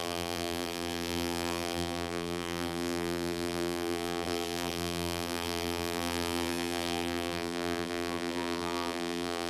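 Small outboard motors on inflatable bumper boats running steadily, a continuous engine drone.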